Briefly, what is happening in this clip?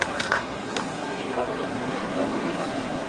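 Indistinct voices over steady background noise.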